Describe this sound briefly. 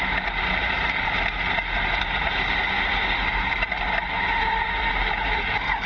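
Dirt late model race car's V8 engine running hard at racing speed, heard from inside the cockpit, loud and steady under the mix of engine and road noise.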